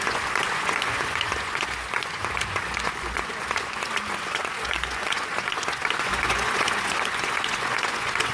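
Audience applause at a curtain call: a steady wash of clapping, with sharp individual claps from people close by standing out.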